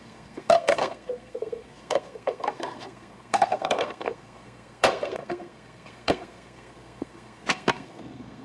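Dishes, glassware and utensils clinking and knocking as they are handled and set down, in short clusters of sharp clinks a second or so apart that thin out in the second half.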